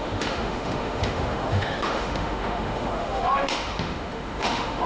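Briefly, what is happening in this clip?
Badminton racquets striking a feather shuttlecock in a fast rally.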